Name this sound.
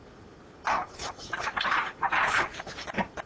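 clicks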